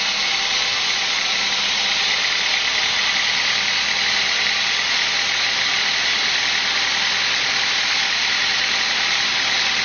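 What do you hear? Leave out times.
Vertical band sawmill running steadily while sawing teak planks, a constant mechanical drone with a steady high ring over it.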